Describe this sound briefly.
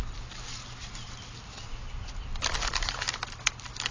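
Rustling and crinkling in several bursts.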